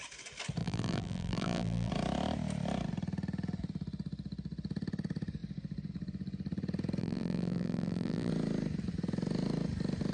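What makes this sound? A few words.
motorcycle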